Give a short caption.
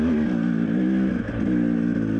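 2018 KTM 300XC single-cylinder two-stroke dirt bike engine, through a stock pipe and FMF Turbine Core 2.1 silencer, revving up and down constantly under hard trail riding.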